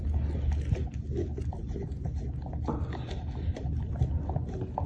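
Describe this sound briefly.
A doodle eating from a stainless steel bowl: faint, irregular chewing with many small clicks.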